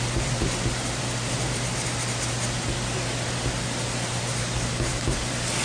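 Coloured pencil faintly scratching on paper in short, light shading strokes, over a low steady hum. A single sharp tap near the end.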